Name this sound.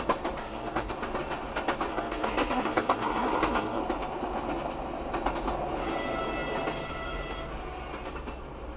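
train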